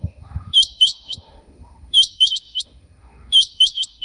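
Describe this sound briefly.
Rain quail calling.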